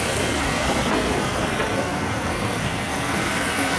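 Ambulance van's engine running as it drives slowly past close by, a steady vehicle noise with no siren sounding.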